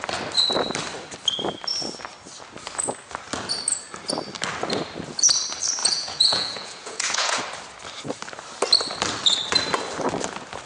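Basketball game on a hard court: many short, high sneaker squeaks as players cut and stop, mixed with the knocks of the ball bouncing and running footfalls.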